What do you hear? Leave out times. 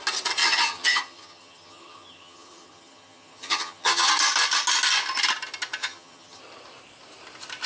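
Metal dip basket holding a lawn mower carburetor clinking and rattling against the rim of a can of carburetor parts cleaner as it is lifted by its wire handle. A string of sharp separate clinks.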